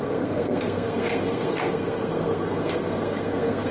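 Sleeved playing cards being handled and set down on a playmat: a few light, sharp clicks and taps at irregular times over a faint steady hum.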